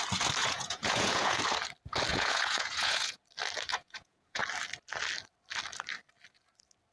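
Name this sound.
aluminium foil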